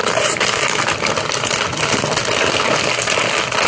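Clear plastic packaging crinkling continuously as it is handled and pulled open by hand, a dense run of crackles that stops near the end.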